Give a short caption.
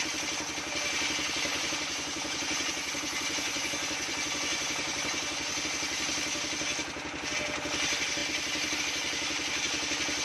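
Engine-driven circular sawmill running steadily, its blade ripping coconut wood into beams; the machine sound is continuous and even throughout.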